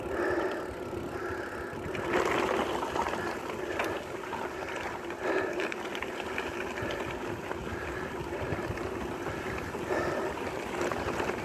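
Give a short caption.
Loaded touring bicycle rolling along a rural road, with steady tyre and frame noise as it passes from pavement onto gravel.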